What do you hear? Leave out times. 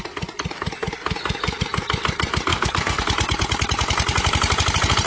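Miniature single-cylinder model diesel engine starting up.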